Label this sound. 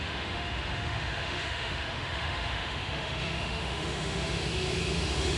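truck engine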